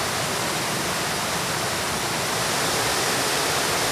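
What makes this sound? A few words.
waterfall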